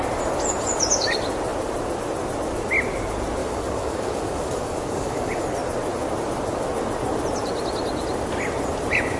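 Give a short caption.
Forest ambience.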